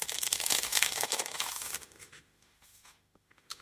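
Clear plastic packet crinkling and rustling as it is pulled open and paper pieces are slid out, for about two seconds, then quiet apart from one small tick near the end.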